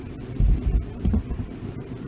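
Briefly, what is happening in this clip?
Steady low rumble of a model train running along the track, picked up by a camera riding on it, with several irregular dull thumps and knocks as it rolls.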